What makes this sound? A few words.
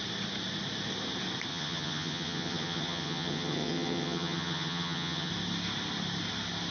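ambient noise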